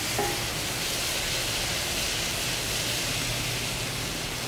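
Roasted semolina (rava) and ghee in a hot pan sizzling steadily as boiled water is added a little at a time and stirred in.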